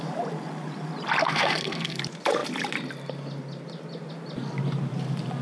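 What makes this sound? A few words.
water splashing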